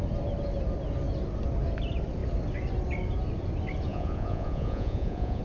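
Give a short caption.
Outdoor riverside ambience: a steady low rumble with a faint wavering hum, and birds giving scattered short chirps throughout.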